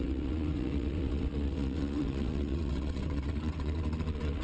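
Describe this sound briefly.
Car engines idling with a steady low rumble.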